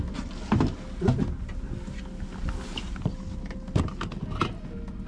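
Sounds aboard a small fishing boat on the water: a steady low rumble broken by about five sharp knocks.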